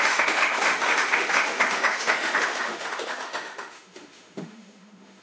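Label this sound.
applause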